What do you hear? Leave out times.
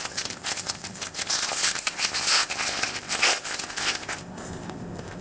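Trading card pack wrapper being torn open and crinkled by hand.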